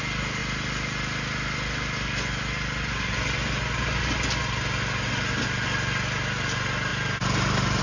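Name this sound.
rotary tiller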